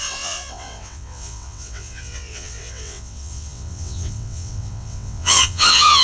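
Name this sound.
chicken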